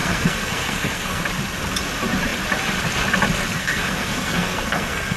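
Rustler 42 sailing yacht under way: a steady rush of water along the hull and wind buffeting the microphone, with a few light knocks.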